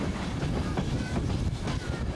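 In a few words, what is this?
steam train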